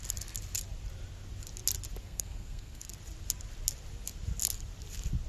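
Rustling and crackling of a nylon fishing net being pulled and picked through by hand, with scattered sharp little clicks, over a low steady rumble.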